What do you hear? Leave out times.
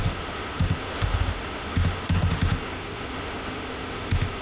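Keystrokes on a computer keyboard: short clicks in small irregular bursts with pauses between, as a word is typed.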